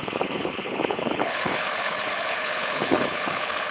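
An engine running steadily with a thin whine. For the first second and a half it is mixed with irregular clattering knocks.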